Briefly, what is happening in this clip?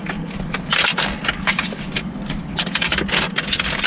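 Thin clear plastic clamshell container and plastic wrapping crinkling and clicking in irregular bursts as they are prised open and handled, over a faint steady hum.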